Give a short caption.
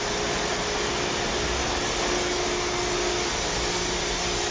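Loud, steady machinery noise.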